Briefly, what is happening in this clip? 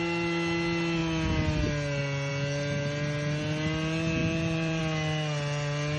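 Handheld petrol post-hole auger with a 100 mm bit idling.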